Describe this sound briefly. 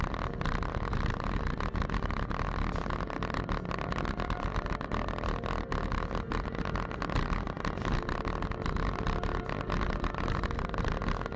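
Steady wind and road rumble from riding a bicycle on a paved path, with wind buffeting the microphone and a constant hiss.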